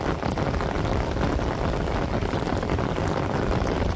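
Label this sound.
rain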